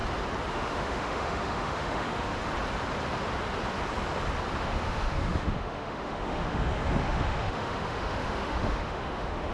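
Creek water rushing steadily over a low rock ledge, with wind buffeting the microphone in low rumbling gusts several times.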